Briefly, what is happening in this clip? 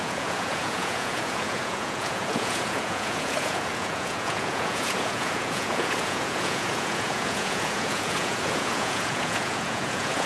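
Rushing water pouring over a rock slab at a small waterfall.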